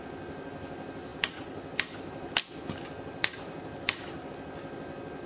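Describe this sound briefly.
Hammer blows on a punch against the pulley of a seized 1969 Cadillac Eldorado air-conditioning compressor held in a vise.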